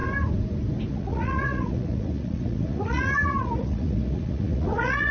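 A domestic cat meowing four times, each call rising and then falling in pitch, the last two longer and louder, while it carries a large plush toy in its mouth.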